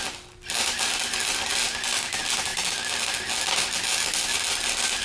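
Electric arc welding on a mini bike's frame: a short spurt of arc right at the start, then, about half a second in, a steady crackling, sizzling arc that keeps going.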